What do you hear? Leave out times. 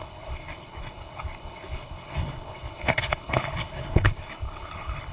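Handling noise from a spinning rod and reel while a hooked rainbow trout is played, with irregular splashing at the water's surface.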